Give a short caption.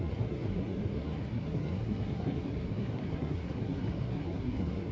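Steady, loud low rumble of a vehicle in motion, unbroken and unchanging.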